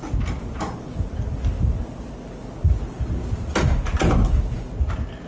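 Handling noise from a plastic artificial blossom branch held and turned in the hands: soft low bumps throughout, with two sharp crackling clicks close together about four seconds in.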